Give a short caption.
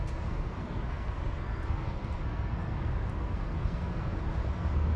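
City street traffic: a steady low rumble of passing vehicles.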